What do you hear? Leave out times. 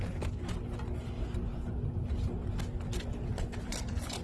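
Irregular crunching and rustling of footsteps and handling on a thin layer of snow over grass, with scattered sharp clicks and knocks, over a faint steady hum.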